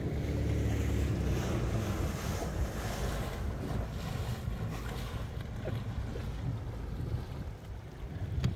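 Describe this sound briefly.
A motorboat engine running as the boat passes close at speed.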